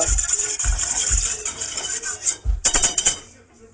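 Wire whisk scraping and clicking against a stainless steel saucepan, stirring milk into a roux for a cheese sauce. It falls quiet briefly near the end.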